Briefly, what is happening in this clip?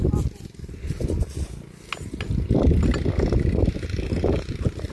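Concrete blocks and mortar being worked by hand on a block wall: irregular scraping and knocking, with louder spells of handling scattered through, and some low talk.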